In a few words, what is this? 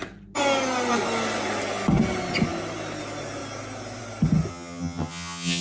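water pouring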